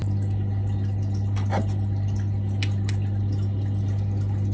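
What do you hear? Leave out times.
Steady low electrical hum with a fainter higher tone above it, typical of running aquarium equipment on mains power.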